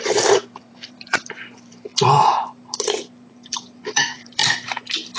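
Close-miked eating sounds of pork noodle soup: sipping broth from a spoon and chewing, in short bursts with small clicks, and one sharp click about a second in.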